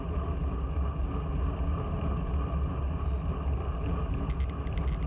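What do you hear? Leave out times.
Wind rushing over a bicycle-mounted camera's microphone at riding speed, with road and tyre rumble underneath; a loud, steady, deep rush.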